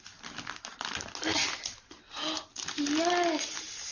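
A plastic mailing bag crinkling and rustling as it is pulled open through a cut hole and a book is drawn out. A short wordless voice sound comes twice in the second half.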